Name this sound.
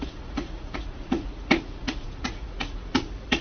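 knocking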